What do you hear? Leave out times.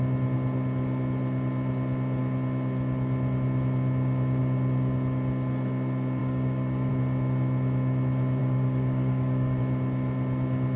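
Steady electrical mains hum with a buzz of overtones, unchanging throughout.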